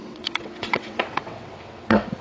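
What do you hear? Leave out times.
A few light clicks.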